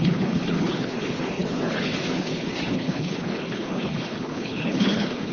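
Steady rumbling background noise of a large gym room, with a few faint knocks.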